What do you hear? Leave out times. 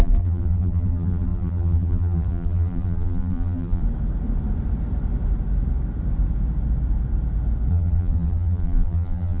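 Road and engine noise inside a moving car's cabin: a steady low rumble from tyres and traffic.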